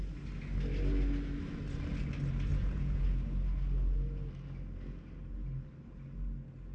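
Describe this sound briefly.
Chairlift running, heard from the moving chair: a steady low rumble and hum with wind on the microphone.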